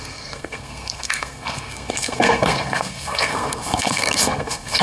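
A person chewing and biting food, with a few sharp clicks and knocks scattered through, loudest about two and a half seconds in.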